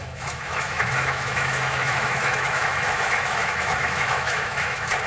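Audience applauding: a dense patter of clapping that swells about half a second in and tapers off near the end.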